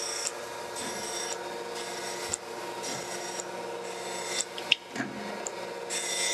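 Thompson surface grinder running with its spindle hum steady while the table traverses a steel belt-grinder platen under the grinding wheel, with coolant flowing. A high grinding hiss comes and goes in stretches as the wheel takes light spark-out passes after a final downfeed of a couple of tenths. There is a single sharp click about five seconds in.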